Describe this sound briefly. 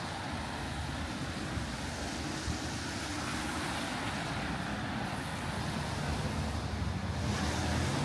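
Road traffic on a rain-wet street.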